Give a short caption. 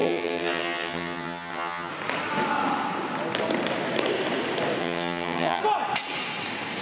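Inline hockey in play on a wooden gym floor: repeated sharp knocks of sticks striking the puck and floor, and thuds against the boards.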